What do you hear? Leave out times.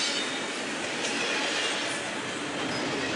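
Double-stack intermodal freight train rolling past close by: the steady rumble and rattle of container well cars, with the clickety-clack of wheels over rail joints and now and then a short high wheel squeal.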